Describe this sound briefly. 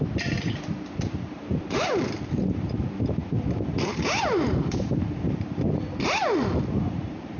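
Three short bursts of a handheld power tool, each dying away in a falling whine, as it undoes the bolts of the rotor on the clutch side of a dismantled Hero Glamour engine. Small metal clinks come between the bursts.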